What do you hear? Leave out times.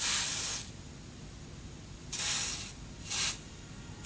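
Aerosol freeze spray squirted through a red extension straw in five short hisses, the first the longest. It is chilling capacitors on a circuit board to trace a temperature-sensitive fault.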